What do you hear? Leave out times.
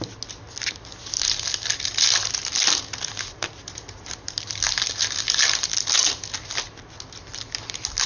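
Foil trading-card pack wrappers being torn open and crumpled, in short, scattered crinkling bursts.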